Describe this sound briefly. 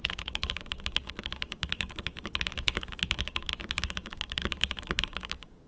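Fast, continuous typing on a Mode65 custom mechanical keyboard with a black POM plate, lubed Creampaca switches and GMK keycaps: a dense stream of key clacks.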